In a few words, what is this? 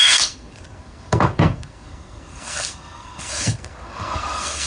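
power drill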